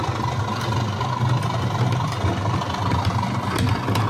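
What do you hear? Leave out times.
Sound-fitted model class 37 diesel locomotive running on its layout.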